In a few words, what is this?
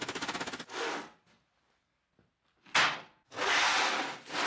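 hammer on sheet metal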